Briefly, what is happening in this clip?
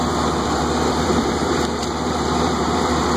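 Bark-processing machinery running steadily with a constant low hum, as pine bark mini nuggets pour off a conveyor onto a pile.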